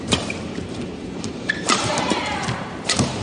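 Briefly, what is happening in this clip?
Badminton rally.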